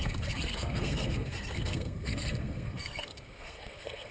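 A hooked largemouth bass splashing and thrashing in shallow, reedy water during the fight, over a low rumble that fades after the first half.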